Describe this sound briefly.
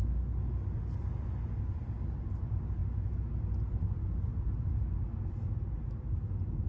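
Car driving on city streets, heard from inside the cabin.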